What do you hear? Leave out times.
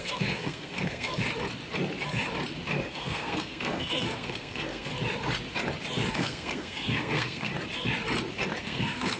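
Paper cup forming machine test-running at about 68 cups a minute: a steady, dense clatter of rapid mechanical clicks from its indexing turret and moulds.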